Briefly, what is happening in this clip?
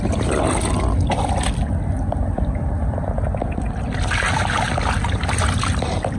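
Shallow muddy water splashing and sloshing in irregular bursts as catfish are grabbed by hand, over a steady low rumble.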